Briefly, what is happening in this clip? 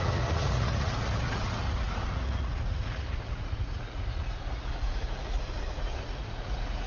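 CSX freight train's multi-note locomotive horn sounding for a grade crossing.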